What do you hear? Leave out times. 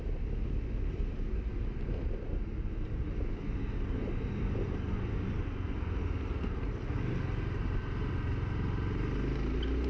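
Honda CB Twister's single-cylinder engine running while riding in city traffic, its pitch rising and falling several times as the bike speeds up and slows, over a steady low rumble.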